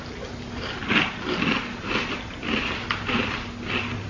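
Crunching of a mouthful of granola-like cereal of almonds, whole-grain flakes and seeds being chewed, a crunch about every half second.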